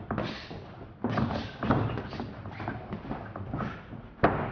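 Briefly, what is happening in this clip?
Kickboxing strikes landing: irregular thuds of punches and kicks hitting gloves and bodies.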